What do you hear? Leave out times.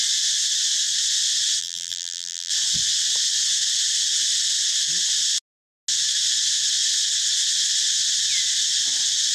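A steady, high-pitched chorus of insects that runs without a break.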